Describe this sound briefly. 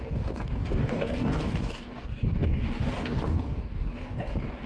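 Mountain bike ridden along a dry dirt trail: wind buffeting the microphone over the tyres rolling across dry bamboo leaves, dirt and rock, with irregular knocks from the bumps.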